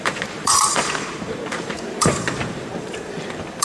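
Épée blades clashing: a few sharp metallic hits with a short ring, the loudest about a second in, another past two seconds and one near the end.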